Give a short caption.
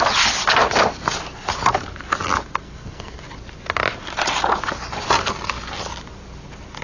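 Pages of a hardcover picture book being handled and turned by hand: irregular paper rustles and crinkles in bunches.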